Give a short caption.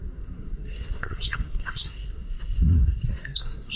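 Several birds calling, quick series of short high chirps overlapping throughout.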